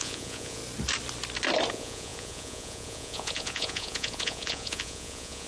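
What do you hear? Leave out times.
Telephone call being placed: a couple of sharp knocks as the handset is handled, a quick run of clicks as the number is dialed.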